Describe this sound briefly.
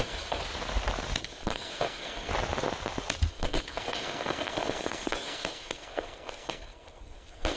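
Aerial fireworks bursting overhead: a long, irregular run of sharp bangs and cracks.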